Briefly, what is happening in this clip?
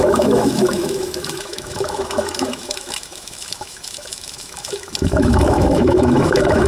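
Heard underwater.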